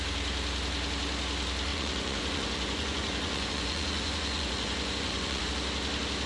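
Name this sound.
car engine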